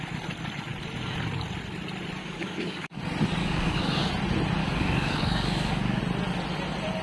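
Steady rush of flowing river water with a low rumble. It breaks off for an instant about three seconds in and comes back slightly louder.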